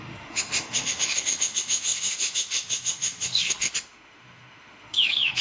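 Budgerigars chirping: a fast run of short, high chirps, about eight a second for some three seconds, then after a short pause a few quick falling chirps.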